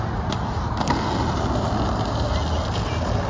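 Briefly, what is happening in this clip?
Steady outdoor background noise, a low rumble with a few faint clicks and taps scattered through it.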